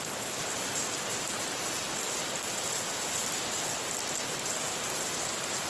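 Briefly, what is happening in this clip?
Steady rush of river rapids.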